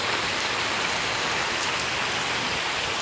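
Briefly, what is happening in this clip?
Steady rain falling on a swimming pool and wet stone pavers, an even hiss with scattered drop ticks.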